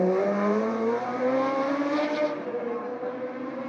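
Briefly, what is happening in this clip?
Racing motorcycle engine accelerating hard away from the corner.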